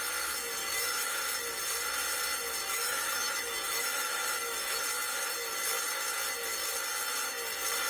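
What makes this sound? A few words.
crossing bell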